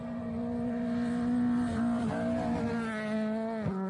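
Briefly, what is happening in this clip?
Rally car engine at full throttle on a gravel stage, growing louder as the car approaches and passes close.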